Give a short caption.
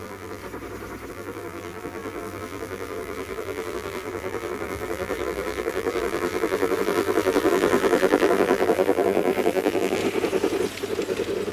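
Garden-scale model steam train, a locomotive pulling coaches, rolling along its track with a fast, even rattle of wheels on rail.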